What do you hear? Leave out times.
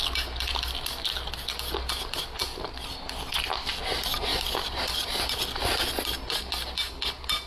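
Wooden chopsticks clicking and scraping rapidly against the rim of a ceramic bowl as rice is shoveled from the bowl held at the mouth, picked up close by a clip-on microphone.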